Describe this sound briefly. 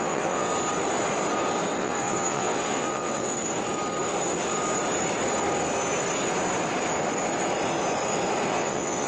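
Steady aircraft turbine noise: a loud, even roar with a high, steady whine over it and a fainter mid-pitched tone that comes and goes.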